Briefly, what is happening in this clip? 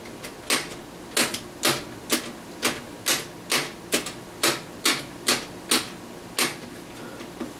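Plastic handling noises and rustling from a portable TV set.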